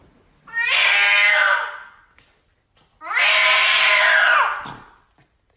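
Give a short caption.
A domestic cat gives three long, drawn-out meows with short silent gaps between them.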